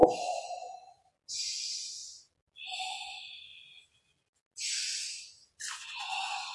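A man's paced, forceful breathing during an aikido breathing-and-footwork drill: four separate hissing breaths in and out, after a short voiced exhale about a third of half a second in.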